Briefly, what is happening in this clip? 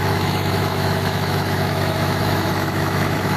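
Indo Farm tractor's diesel engine running steadily as it pulls a disc harrow through tilled soil, at an even note throughout.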